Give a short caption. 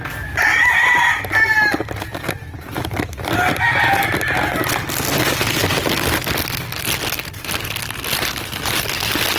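Roosters crowing.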